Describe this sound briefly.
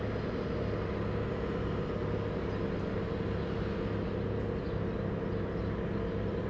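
Steady low hum inside a car.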